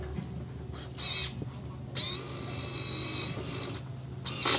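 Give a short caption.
Makita TD110D 12V cordless impact driver.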